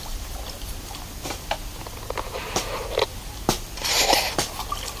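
Sparse light clicks and drips, with a short splashy rustle about three and a half seconds in, as a bamboo-pole lift net is drawn up out of the water and handled.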